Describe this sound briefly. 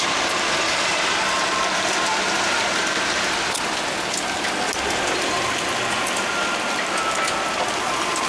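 Steady rain falling, an even hiss.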